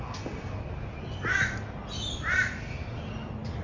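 A bird calling twice outdoors: two short calls about a second apart, each rising and falling in pitch.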